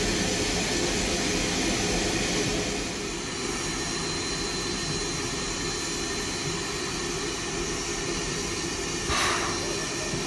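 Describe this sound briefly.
Dixiana, a Lima-built Shay geared steam locomotive, standing with steam venting in a steady hiss, broken by a few brief louder puffs.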